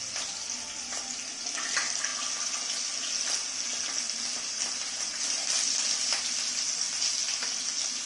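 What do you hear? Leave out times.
Black pomfret pieces frying in hot mustard oil in a nonstick kadai: a steady sizzling hiss that grows a little louder as more pieces go in, with light clicks and scrapes of a wooden spatula.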